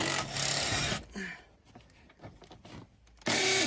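Tool work on the bolts holding in a car's rear seat: two rasping mechanical bursts, the first about a second long near the start and a shorter one near the end, with light clicks in between.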